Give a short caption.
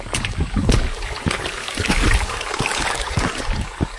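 A shallow mountain stream running over rocks, with hiking-shoe footsteps knocking and splashing on wet stones as someone climbs up through the streambed.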